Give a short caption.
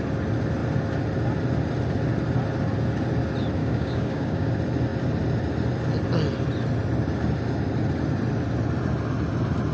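A GEU40 diesel-electric locomotive idling at a stand, a steady deep engine drone.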